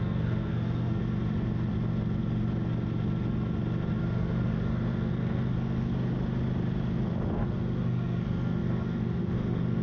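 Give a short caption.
Honda Shadow Spirit VT750's 745 cc V-twin engine running steadily at cruising speed, heard from the bike itself, with tyre noise from the gravel road underneath.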